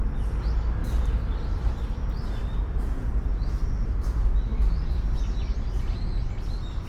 cherry tree, Honpoji, Kyoto - red leaves, gray gravel carpet
gardens sonority, steps, birds, voices
Kyōto-fu, Japan, 31 October 2014, ~14:00